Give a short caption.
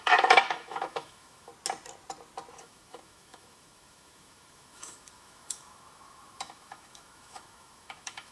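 Small metal hand tools and parts being handled on a workbench.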